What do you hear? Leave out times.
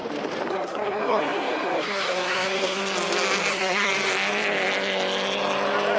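Several folkrace cars racing on a dirt track, their engines revving and running at once, with engine notes rising and falling as they accelerate and lift off.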